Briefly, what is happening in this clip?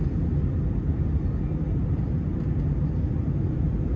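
Steady cabin noise aboard an Airbus A321-200 airliner: an even rumble of its CFM56 engines and airflow, with a faint steady hum underneath.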